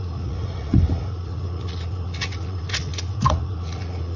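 Small clicks and scraping of a knife trimming wild cardoon stalks by hand, with two soft low thumps, one about a second in and one about three and a half seconds in. A steady low hum runs underneath.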